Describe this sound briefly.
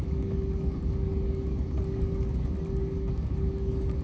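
Jet airliner cabin noise while taxiing: a steady low rumble from the engines and rolling gear, heard from inside the cabin.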